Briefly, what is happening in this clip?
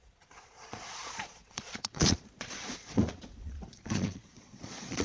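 Handling noise.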